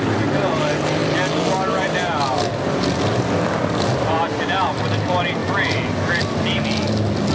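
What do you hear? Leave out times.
IMCA Modified race cars' V8 engines running on a dirt oval, their pitch rising and falling as they throttle through the turns and pass.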